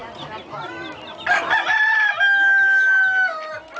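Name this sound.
rooster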